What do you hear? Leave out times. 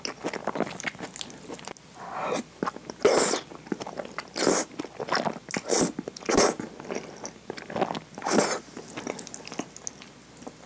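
Close-miked eating of thick curry udon: repeated loud, short slurps of the noodles, with quieter stretches of wet chewing between.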